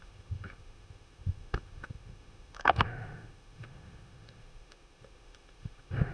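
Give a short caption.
Underwater clicks and knocks as a pole spear and the perch on its paralyzer tip are handled with gloved hands.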